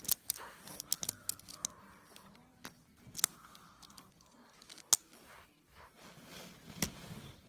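Scattered light clicks and knocks as die-cast toy engines are handled and moved about by hand. Near the end a loud rising whoop begins.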